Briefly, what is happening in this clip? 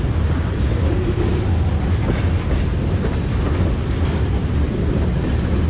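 Freight train of tank cars rolling past: a steady heavy rumble, with the clack of wheels over the rail joints.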